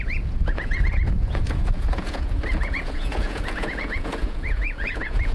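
Goslings peeping in quick runs of four to six high chirps, over a steady low rumble.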